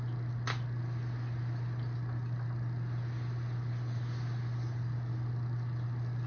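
Aquarium filters running: a steady low hum under an even wash of moving water. One sharp click about half a second in.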